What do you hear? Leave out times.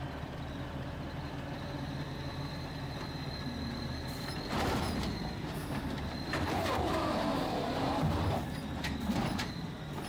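Natural-gas automated side-loader garbage truck running, with a steady high whine, while its arm lifts and dumps curbside carts; loud clanks and bangs of the carts and arm come in two clusters.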